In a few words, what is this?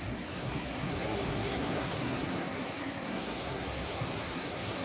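ocean waves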